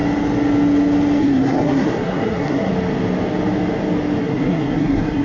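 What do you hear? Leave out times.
Car-hauler truck running its loading gear as a Jeep is pulled up onto the hauler.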